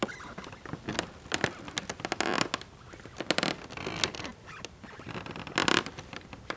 As Peter mentions below: Creaky floor of the disused library/sports hall in the building of the University of Applied Sciences (also hosting a gallery, and the ZeM for a while), formerly the "Institut für Lehrerbildung" (GDR). I was walking over the wooden floor without shoes. Today, in April 2019, the whole building is already demolished in order to redesign Potsdam's new 'historical' inner city.
[Beyerdynamic MCE 82, Sony PCM-D100]